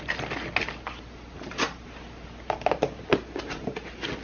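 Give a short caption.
Scattered light clicks, taps and faint rustles of plastic fridge storage baskets and containers being handled as green onions are packed away.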